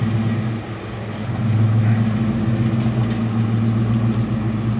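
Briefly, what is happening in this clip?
Fuel-injected LS1 V8 of a 1970 Pontiac GTO running at low speed with a deep rumble and two short revs. After a cut it accelerates away.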